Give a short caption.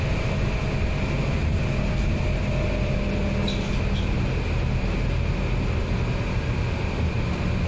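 Cabin noise inside a Scania K230UB single-deck bus on the move: its rear-mounted five-cylinder diesel engine and drivetrain run steadily under a low hum of road and tyre noise.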